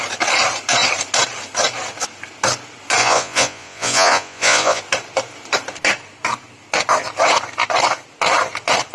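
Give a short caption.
A steel spoon scraping and stirring thick jackfruit paste in a metal pan.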